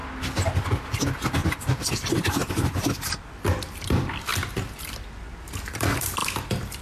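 A hand pressing and kneading clear slime flat against a tabletop, making a dense run of irregular sticky clicks and pops, with a short lull about two thirds of the way through.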